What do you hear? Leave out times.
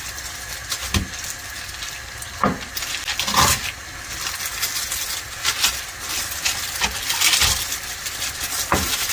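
A kitchen knife slices through processed ham and knocks on a plastic cutting board.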